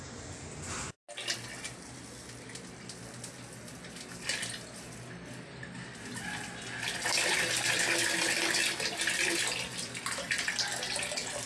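Water running out of a PVC water line under test pressure and splashing into a container below, louder and splashier for several seconds past the middle.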